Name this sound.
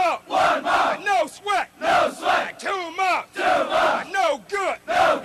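chanting group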